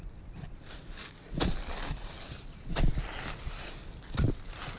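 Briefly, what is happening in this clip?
Digging shovel blade chopping into leaf-covered ground and a tree root: several sharp strikes.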